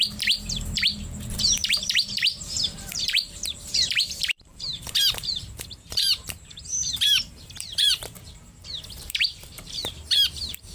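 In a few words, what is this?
prinia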